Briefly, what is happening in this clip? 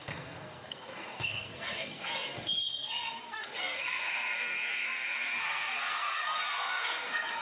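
Volleyball rally in an echoing gym: players' voices calling out and shouting, with sharp smacks of the ball being struck.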